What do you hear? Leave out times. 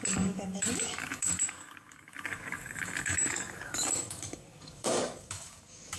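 Stainless steel kitchen utensils and dishes clinking and clattering against each other in irregular sharp knocks.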